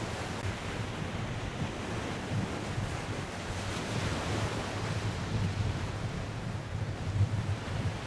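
Ocean surf washing onto a sandy beach, a steady rushing with wind buffeting the microphone, cutting off abruptly near the end.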